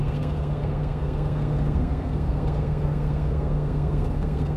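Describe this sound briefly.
Steady engine hum and road rumble inside the cab of a 1-ton truck cruising at highway speed.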